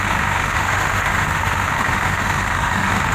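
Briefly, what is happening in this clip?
Diesel engine of an ACE 12XW mobile crane running steadily at a constant pitch while it holds a log being loaded.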